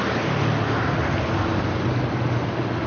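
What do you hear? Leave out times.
Street traffic, mostly motorbikes, running and passing by continuously, with several louder passes as vehicles go by close.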